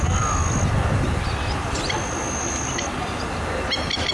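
Lakeside outdoor ambience: a low wind rumble on the microphone, a thin high steady tone heard twice for about a second each, and a quick run of short bird chirps near the end.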